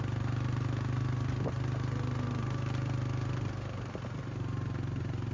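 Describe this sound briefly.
Engine of a slow-moving vehicle running steadily at low revs, with a few sharp knocks over it.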